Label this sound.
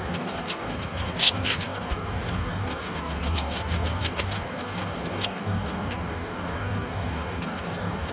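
cable handling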